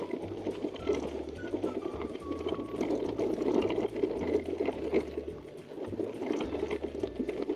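Mountain bike tyres crunching over a loose gravel forest track, with the bike rattling steadily over the stones.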